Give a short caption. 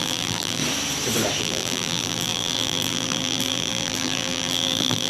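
Night insects, crickets among them, chirping steadily in a high, thin chorus.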